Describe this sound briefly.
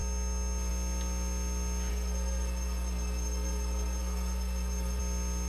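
Steady low electrical mains hum, with nothing else over it.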